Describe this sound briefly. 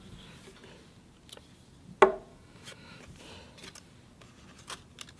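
Glue stick rubbed over construction paper, with soft paper rustling and scattered light clicks as the paper is handled.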